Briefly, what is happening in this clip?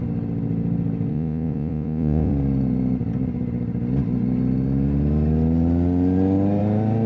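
Kawasaki Ninja ZX-4RR's inline-four engine through an SC Project exhaust.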